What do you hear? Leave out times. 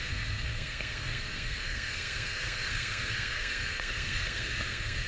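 Surf breaking and washing up a gravel beach, with wind rumbling on the microphone.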